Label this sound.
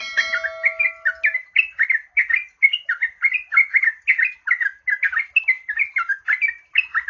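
bulbul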